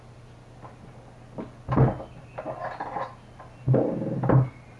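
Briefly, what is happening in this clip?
A computer monitor being handled and adjusted on its stand.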